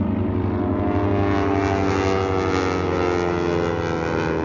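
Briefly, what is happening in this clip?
Engines of a formation of aerobatic airshow aircraft flying overhead.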